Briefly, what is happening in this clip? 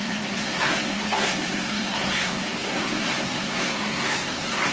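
Running water splashing on a wet concrete floor, with wet rubbing, scraping and slapping as hands scrub a snake's body clean. A steady low hum runs underneath.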